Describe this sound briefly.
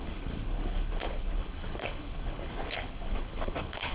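Close-miked eating of a baked Domino's Zingy Parcel pastry: crunchy bites and chewing, full of short crackly clicks, with a few louder crunches along the way.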